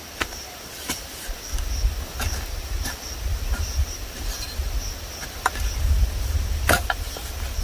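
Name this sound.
wood chopping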